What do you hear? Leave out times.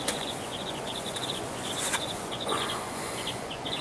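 Scattered small clicks and rustles of a pistol crossbow being handled while its bow string is fitted.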